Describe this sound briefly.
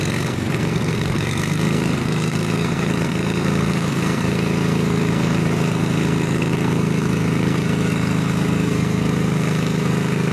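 Wheel Horse D-180 garden tractor's engine driving a rear rototiller through the PTO clutch.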